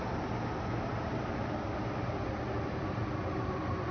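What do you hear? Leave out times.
Cabin sound of an MTR Metro-Cammell electric multiple unit slowing into a station: a steady running rumble, with a traction whine that falls steadily in pitch as the train brakes.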